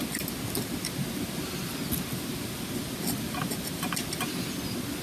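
Soldering work on a flight controller's power joint: a faint steady low hum with a handful of small, sharp ticks and clicks scattered through, as the iron tip and solder wire work the joint.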